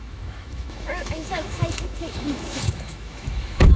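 A car door, here a Nissan SUV's, is shut with one loud, low thump near the end. Before it there is a low rumble of handling and movement with faint high voices.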